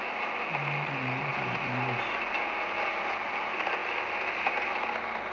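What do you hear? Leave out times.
Rushing water and spray along the hull of a fast passenger boat under way, over a steady low engine hum.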